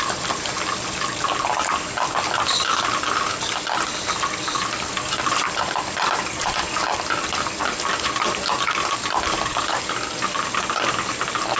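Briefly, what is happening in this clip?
Belgian Tervuren shepherd dogs licking quark out of small plastic bowls.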